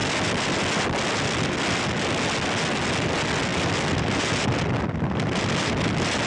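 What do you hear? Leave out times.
Wind buffeting the microphone: a loud, steady rush with no break.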